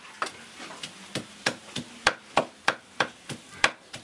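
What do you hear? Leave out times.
Cleaver chopping raw pork on a thick wooden chopping block, mincing it.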